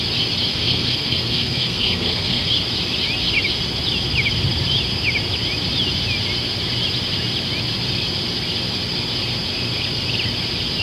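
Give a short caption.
Evening insect chorus: a steady high-pitched trill.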